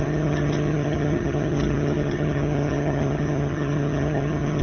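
Steady low mechanical hum of a running motor or engine, with a few faint light clicks over it.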